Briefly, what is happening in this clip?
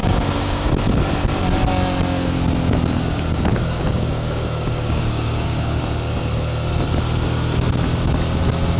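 Onboard sound of a motorcycle engine running on the move, its pitch rising and falling several times with throttle and gear changes, over a steady rush of wind noise.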